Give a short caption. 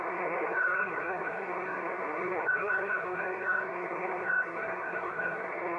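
Morse code from a home-built one-transistor crystal transmitter with a large HC6 crystal, heard through an SDR receiver: a keyed beep sends dots and dashes over steady receiver hiss.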